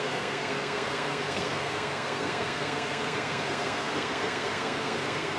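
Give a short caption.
Steady fan-like machine noise, an even hiss with a faint low hum that does not change.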